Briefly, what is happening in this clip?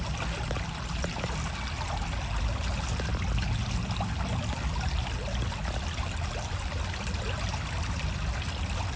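Steady rushing of running water.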